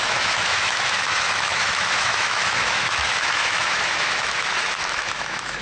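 A large audience applauding steadily, the clapping easing off near the end.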